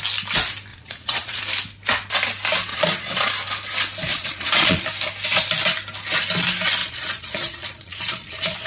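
Baking paper rustling and crinkling as it is fitted into a metal springform cake tin, with irregular light clicks and knocks of the tin being handled and assembled.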